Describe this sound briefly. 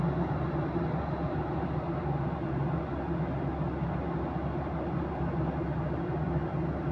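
Steady cabin noise of a Boeing 737-800 in flight: a dense, even rush of engine and airflow noise with a low steady hum underneath.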